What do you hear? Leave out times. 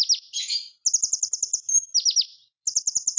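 Male purple-throated sunbird singing: rapid, high-pitched chirping trills in quick bursts, one after another with barely a pause.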